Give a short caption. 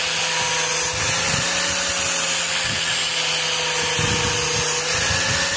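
Handheld angle grinder running with its disc grinding the edge of a steel lawnmower blade; the motor's whine sags in pitch a couple of times as the disc bites in.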